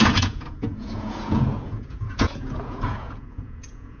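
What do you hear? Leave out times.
Metal hand tools such as wrenches, screwdrivers and pliers clinking and clattering as they are sorted into tool chest drawers, with drawers thudding open and shut. The knocks and clinks come irregularly, a few louder thuds among them.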